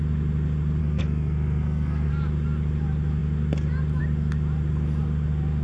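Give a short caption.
A steady low mechanical hum, like an engine or generator running without change.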